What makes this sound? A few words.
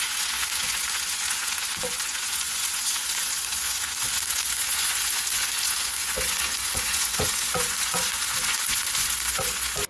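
frying pan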